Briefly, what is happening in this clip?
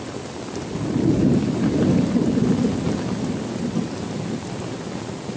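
Steady rain with repeated thunder.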